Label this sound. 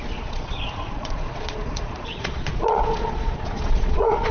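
dog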